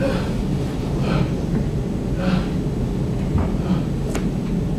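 A person's breathy gasps, about one a second, over a steady low rumble, with a sharp click about four seconds in.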